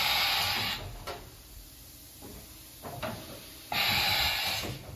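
Hwacheon Sirius 550's side-mount automatic tool changer swapping the spindle tool: two hissing air blasts, each about a second long, one at the start and one about four seconds in, with short mechanical clunks from the changer arm between them.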